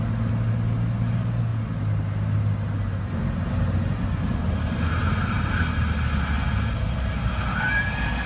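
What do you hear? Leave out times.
Cessna 206's six-cylinder piston engine and propeller running through a landing, steady and loud.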